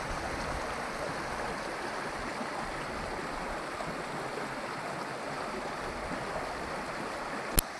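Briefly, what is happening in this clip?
Boone Fork, a rocky mountain creek, rushing steadily over stones in small riffles.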